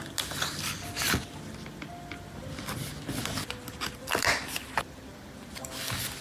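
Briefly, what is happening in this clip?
Paper and sticker sheets being handled.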